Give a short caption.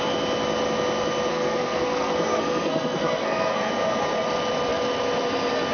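UH-1H Huey helicopter heard from inside the cockpit: the turboshaft engine's steady whine over a constant wash of rotor and airframe noise, one tone sagging slightly in pitch as it goes. It is an autorotation descent.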